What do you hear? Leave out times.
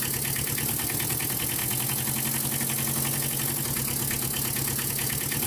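Vehicle engine idling steadily, an even, fast-pulsing rumble.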